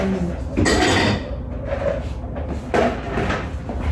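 Handling sounds of a wooden board on a sculptor's turntable being turned: a scraping rustle about a second in and a sharp knock about three seconds in.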